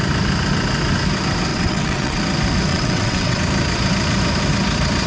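Steady low engine-like hum at a constant level, as of a motor idling nearby, with a faint thin high tone above it.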